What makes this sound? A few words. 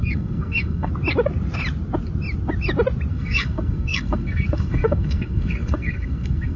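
sandgrouse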